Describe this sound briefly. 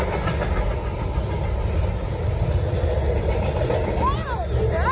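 Freight cars of a long manifest train rolling past close by: a steady, loud rumble of steel wheels on rail.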